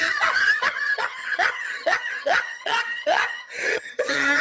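A woman laughing hard in a quick run of short bursts, about three a second, with longer high-pitched laughs at the start and near the end.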